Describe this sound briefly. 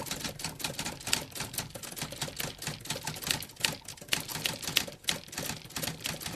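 Typewriter keys clacking in a rapid, uneven stream of sharp clicks.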